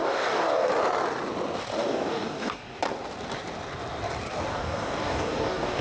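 Skateboard wheels rolling on an asphalt street, with two sharp clacks in quick succession about two and a half seconds in.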